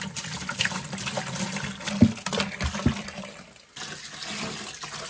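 White vinegar poured from a plastic gallon jug, splashing into a plastic bucket of liquid; the pour stops briefly about three and a half seconds in, then resumes.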